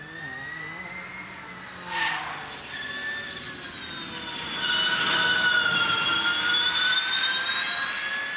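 Audi S1 Hoonitron's electric drivetrain whining at high pitch as the car drives up the hill, with a short noisy burst about two seconds in. The whine gets much louder about four and a half seconds in as the car passes close by, and its pitch dips and then climbs again.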